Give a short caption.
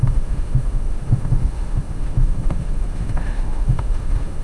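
Low rumble of wind buffeting a helmet-mounted camera, with irregular knocks, rattles and gravel crunches as a bicycle rolls over a loose gravel track.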